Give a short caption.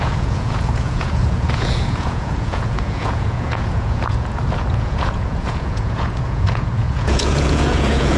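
Motorboat engine running out on the river, a steady low drone.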